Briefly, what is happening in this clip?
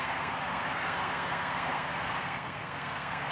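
Miniature-railway locomotive running steadily as it hauls a passenger train: a low, even engine hum under a rushing noise.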